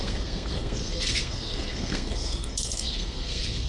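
Two short bursts of bird sound, one about a second in and a sharper one near three seconds, over a faint steady background hiss.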